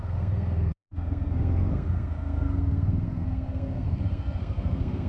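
Motor vehicle engine running steadily, with a low pulsing note. The sound cuts out completely for a split second about a second in, then carries on.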